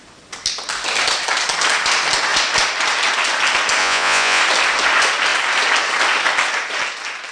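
Audience applauding: dense, irregular clapping that starts suddenly about half a second in, holds steady, then fades and cuts off near the end.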